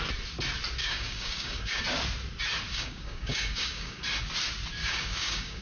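A string of irregular knocks, clunks and rubbing, about two a second, as objects are handled and moved about in a small room.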